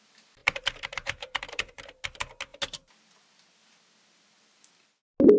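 Typing on a computer keyboard: a quick run of keystrokes lasting about two and a half seconds. Near the end a short, loud pitched blip sounds, a chat message notification.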